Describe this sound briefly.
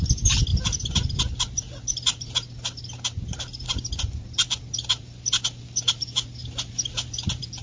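Squirrel sounds: a long run of rapid, sharp, irregular clicks, with a steady low hum underneath.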